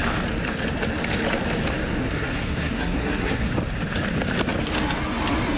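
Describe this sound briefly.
Wind buffeting the microphone while a Trek Rail 7 electric mountain bike rolls over a dirt trail, with many small knocks and rattles from the bike. The noise is heavy and steady throughout.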